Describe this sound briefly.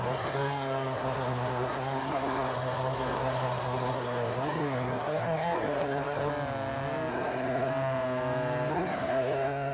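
Two ported, muffler-modded chainsaws, an Echo CS-590 and a Wemars 6220, running flat out while cutting through log rounds at the same time. Their engine notes dip and recover over and over as the chains load up in the wood.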